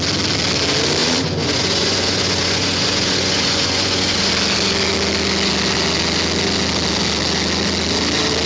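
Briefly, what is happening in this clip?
Off-road pickup truck engines running and revving while driving through mud, their pitch wavering up and down over a steady rush of noise.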